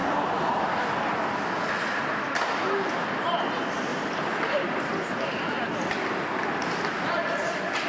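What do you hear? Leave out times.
Ice hockey game noise in an indoor rink: a steady din of spectators' voices and shouts, with frequent sharp knocks and thuds from sticks, puck and boards.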